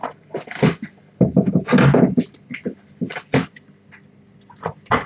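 Scattered knocks and clatter of objects being handled on a workbench: a handful of short, sharp sounds, the loudest about two seconds in.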